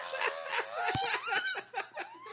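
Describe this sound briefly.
Young children laughing and squealing in short, high bursts.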